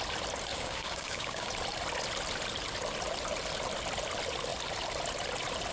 Trefaldighetsdalen, Sollefteå, Sverige - Trefaldighetsdalen
TREFALDIGHETSDALEN
Listen!
Follow the steep trail into the ravine
For each step the ravine embraces you
Breath new air!
Follow the red iron brook
Listen!
Birds, insects, fern leaves rustle
Step the footbridge, sit down on it near the well
Healing powers over centuries
Still now?
Listen!
They drank the water and washed their bodies here
Wells water´s totally clear, cool
flowing north joining iron brook water
Listen, and feel the water!
Breathe in! Breathe out!
Welcome to the well now! Sit down!
Put your hands in the water and wash yourself!
Then follow the brook down to the river